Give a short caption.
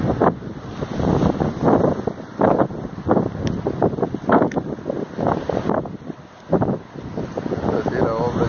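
Gusting wind buffeting the phone's microphone in short irregular blasts, over the wash of sea waves breaking on the rocks.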